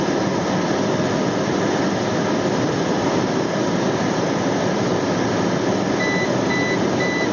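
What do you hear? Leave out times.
Steady in-flight cockpit noise of an Eclipse 500 light jet: the rush of airflow and the hum of its twin Pratt & Whitney PW610F turbofans.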